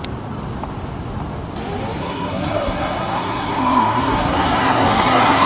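Electric drivetrain of a 1967 MGB-GT converted to a 3-phase AC motor, accelerating in second gear. From about one and a half seconds in, a whine rises in pitch and grows steadily louder as the car draws nearer.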